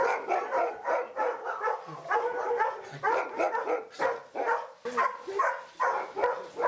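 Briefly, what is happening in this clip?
A pack of kennelled shelter dogs barking at once, short overlapping barks in a dense, unbroken din.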